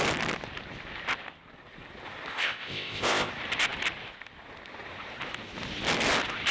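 Wind rushing and buffeting over the microphone of a camera moving fast down a ski slope, with loud surges of ski and board edges hissing and scraping through snow.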